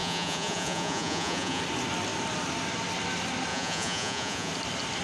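Steady ambience of a large railway station hall: a continuous low din with a steady hum from trains standing at the platforms.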